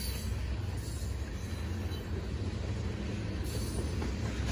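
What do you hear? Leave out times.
Freight train of covered hopper cars and tank cars rolling past close by: a steady low rumble of steel wheels on rail, with scattered clicks and knocks.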